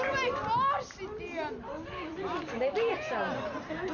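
Several high-pitched voices chattering and talking over one another close to the microphone.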